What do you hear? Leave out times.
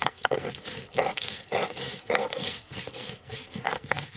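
Stone muller of a sil-batta grinding stone crushing green chillies on the flat stone slab: quick, repeated back-and-forth scraping strokes of stone on stone, with sharp knocks among them.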